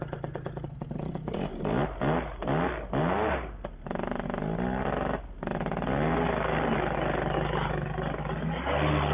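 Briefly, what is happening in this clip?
Paramotor's two-stroke engine idling with a fast even pulse.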